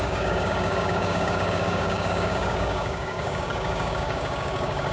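Electric sewing machine running at speed, stitching the coils of a fabric-rope jelly-roll rug together. The motor hum and rapid needle strokes ease slightly about halfway through.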